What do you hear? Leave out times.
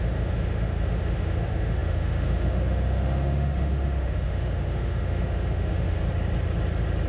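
Turbocharged air-cooled VW Beetle engine accelerating hard.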